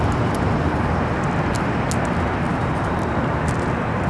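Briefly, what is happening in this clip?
Steady outdoor background noise, a mix of low rumble and hiss, with a few short, high bird chirps.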